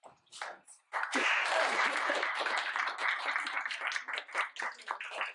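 Small audience applauding. The clapping starts suddenly about a second in and thins out toward the end.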